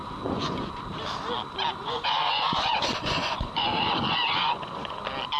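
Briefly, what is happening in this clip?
Several domestic geese honking in repeated bouts.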